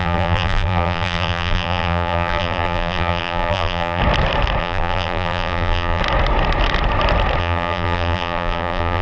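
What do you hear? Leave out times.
Steady wind rush and road noise picked up by an action camera on a racing bicycle ridden at speed.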